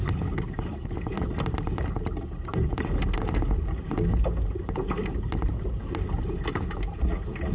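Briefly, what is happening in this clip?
Gusty wind buffeting a GoPro Hero 2's microphone on a boat, a steady low rumble with irregular sudden gusts, over water sloshing on choppy harbour water.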